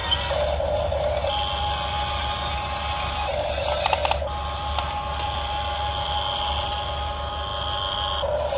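Electric motors and gearboxes of a Huina RC excavator whining as it swings its house and moves its boom, with three noisier bursts about a second long and a short rattle of clicks near the middle.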